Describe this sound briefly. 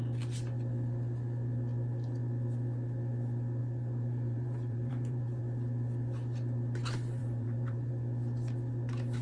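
Playing cards being drawn, fanned and set down, faint scattered clicks and rustles over a steady low hum.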